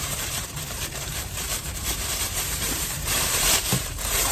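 Thin plastic bag crinkling and rustling as hands handle and unwrap it.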